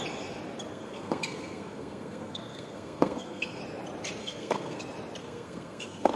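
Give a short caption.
Tennis rally on a hard court.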